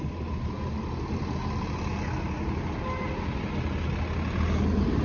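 City bus running past at close range amid street traffic, a steady low engine rumble with a faint steady whine, getting louder near the end.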